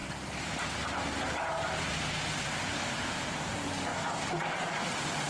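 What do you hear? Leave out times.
Link-Belt excavator's diesel engine running under load as its grapple bucket crushes and pulls down concrete-block walls.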